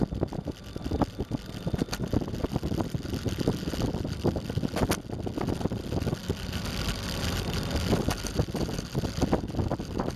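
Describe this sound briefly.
Eglide electric skateboard rolling on pavement: a continuous rumble of wheels and deck vibration, full of small knocks and bumps, heard from a camera mounted on the board.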